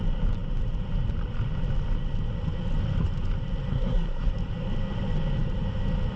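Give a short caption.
2019 Jeep Wrangler JL driving, a steady low rumble of engine and tyres with no change in pace.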